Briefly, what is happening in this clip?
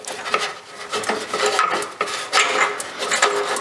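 Hands rummaging inside a sheet-metal RV furnace housing, fishing for wires: irregular scraping, rubbing and clattering of fingers, wiring and metal panels, with frequent small knocks.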